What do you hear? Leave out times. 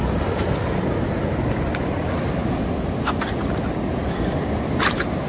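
Steady rush of wind and ocean surf, with a few short sharp clicks.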